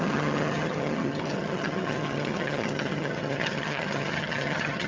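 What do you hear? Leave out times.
A JCB Fastrac 3220 tractor's engine running steadily under load as it pulls a harrow across ploughed ground.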